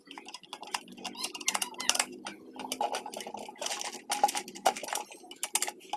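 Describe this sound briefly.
Irregular small plastic clicks and ticks as the housing of a TOA horn speaker driver is handled and closed back up, with small screws being fitted around its base by hand.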